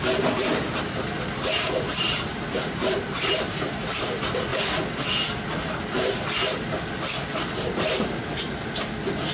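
Fuji SMT surface-mount assembly line machinery running: a steady mechanical hum with quick, irregular hissing bursts, several a second.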